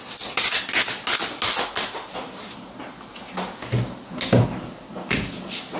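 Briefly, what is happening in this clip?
Tarot cards being shuffled by hand.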